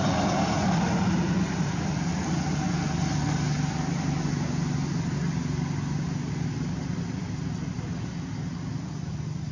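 A steady low drone like an engine running, with a thin high steady whine over it, easing off a little toward the end.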